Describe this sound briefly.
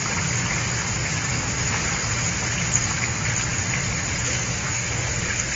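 Steady hissing background noise with a low hum beneath it and a few faint ticks.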